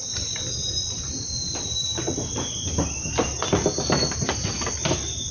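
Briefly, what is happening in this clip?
Steady high-pitched buzzing of insects, with short high chirps scattered through it. Irregular knocks of footsteps on wooden boardwalk planks run alongside.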